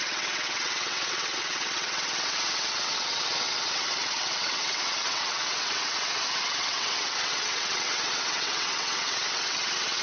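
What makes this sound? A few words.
snow tow engine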